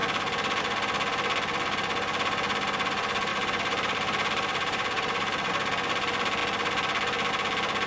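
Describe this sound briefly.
Steady whirring clatter of a Super 8 film projector running, even in level and unchanged throughout.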